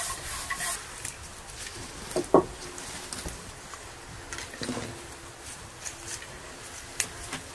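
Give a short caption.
Rubbing, rustling and tapping of hand food preparation: lavash dough and flatbread being handled and fresh herbs picked over.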